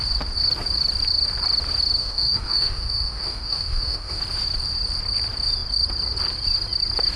path of seasons, Piramida, Maribor, Slovenia - walk with silky red disc
high grass, crickets, silk, steps, wind